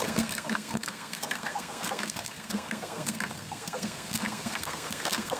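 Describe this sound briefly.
Live bait shrimp in a plastic bucket making a little clicking noise: many small, irregular clicks, scattered densely like patter.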